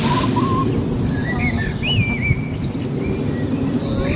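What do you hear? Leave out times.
Small songbirds chirping and warbling over a steady low outdoor rumble.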